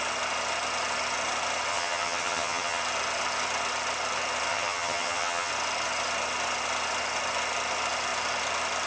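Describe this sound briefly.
Steady mechanical whirring and clatter with a constant hum, typical of a 16mm film projector running during the film's transfer.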